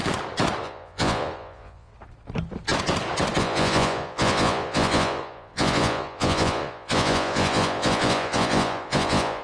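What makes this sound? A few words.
gunfire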